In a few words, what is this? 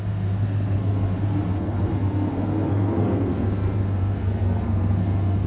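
motorcycle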